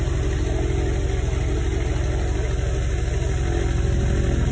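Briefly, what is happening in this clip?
Wright R-2600 fourteen-cylinder radial engine of a B-25 Mitchell running steadily on its first run after a complete overhaul, heard from inside the cockpit.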